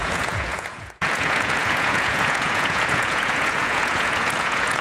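Crowd of spectators applauding: dense, steady clapping that cuts in abruptly about a second in after a brief fade.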